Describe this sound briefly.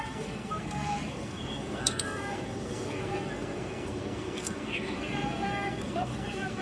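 Steady low hum of an idling vehicle engine, under scattered voices and calls from a crowd in the street.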